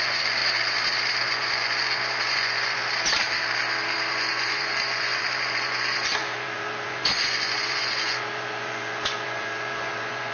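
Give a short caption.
Bottle-filling line of a two-head gravity filler running: conveyor and turntable motors hum steadily.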